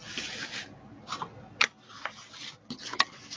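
Paper and card stock rustling and sliding on a desktop as pieces are handled, with a few sharp light taps in between.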